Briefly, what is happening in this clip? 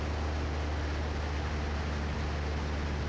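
Cessna 172's piston engine and propeller droning steadily in cruise, a constant low hum with an even rush of air noise over it.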